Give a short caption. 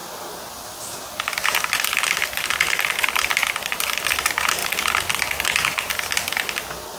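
Typing on a KBD67 Lite R4 mechanical keyboard with lubed and filmed Gateron Milky Yellow linear switches and Osume Dusk keycaps. The keystrokes come in three runs with short pauses between them.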